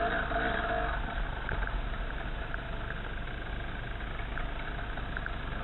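Off-road motorcycle engine running steadily as the bike rides a forest trail, heard from its onboard camera, with a few faint ticks over the top.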